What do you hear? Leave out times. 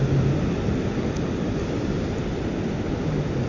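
Ocean surf washing steadily onto the beach, mixed with wind noise on the microphone.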